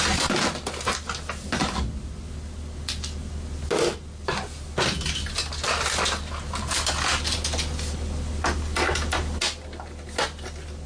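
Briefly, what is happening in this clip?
Hand screwdriver turning out the screws that hold a diecast model car to its packaging base.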